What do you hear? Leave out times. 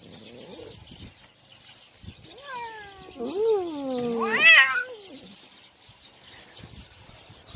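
Tortoiseshell-and-white cat meowing repeatedly.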